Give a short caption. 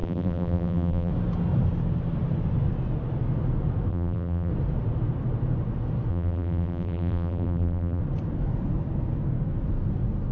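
2022 Hyundai Kona N's 2.0-litre turbocharged four-cylinder engine driving.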